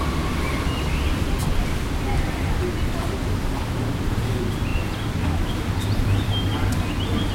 Duschen im Marzilibad, Aare 16 Grad, da ist die Dusche geradezu warm